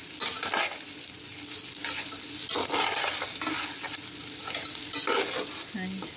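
A metal spoon stirring and scraping dry rice, dried fruit and nuts around a large nonstick pot, the rice frying in butter as it toasts. Irregular sharp scrapes and clicks of the spoon against the pan sound over the steady rustle and sizzle of the grains.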